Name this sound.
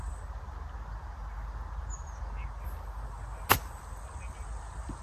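golf shot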